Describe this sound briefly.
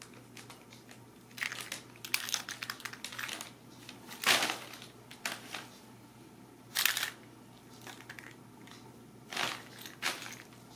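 Brown kraft paper crinkling and rustling in short, uneven bouts as kittens scramble and pounce on it.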